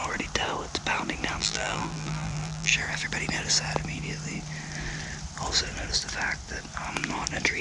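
A man whispering close to the microphone, over a low steady hum.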